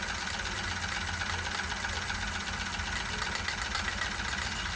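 Wilesco D305 model steam engine running slowly and steadily, nearly out of steam and winding down toward a stop.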